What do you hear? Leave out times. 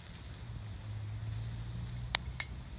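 Wood gasifier stove burning under a cooking pot: a faint steady hiss with a few sharp pops of crackling wood.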